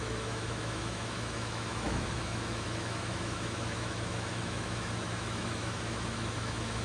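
Subway train standing at the platform, its ventilation and equipment running with a steady hum. The doors close with a single thump about two seconds in.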